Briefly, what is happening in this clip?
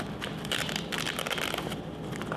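Handling noise of a harness and carbon spreader bar being fitted: nylon webbing and the loop rubbing and sliding over the bar and its hook, with scattered small clicks and rustles.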